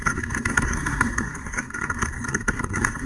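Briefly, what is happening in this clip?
Wheeled dog kart pulled by a team of malamutes, rolling along a dirt trail with a steady rumble and constant small rattles from the frame and wheels.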